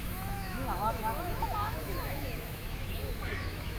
Birdsong, Gradually go down, Sony PCM D50 + Soundman OKM II
Taoyuan County, Taiwan, September 2013